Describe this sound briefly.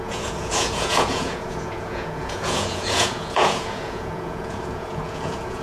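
Kitchen knife slicing an onion on a wooden cutting board: irregular crisp cuts and scrapes.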